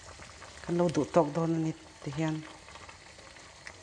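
Water at a rolling boil in a pot of pumpkin leaves, a steady bubbling hiss, with a fork stirring through the leaves. A voice speaks briefly about a second in and again shortly after, louder than the boiling.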